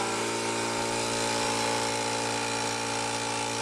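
High-pressure air compressor running steadily, a motor hum with a hiss on top, filling a PCP airgun's air reservoir to about 1,000 PSI to test it for leaks.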